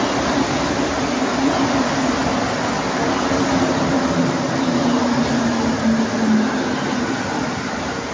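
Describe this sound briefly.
Rubber-tyred metro train arriving at the station.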